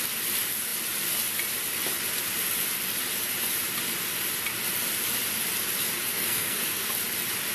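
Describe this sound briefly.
Pork intestines sizzling steadily in a hot frying pan.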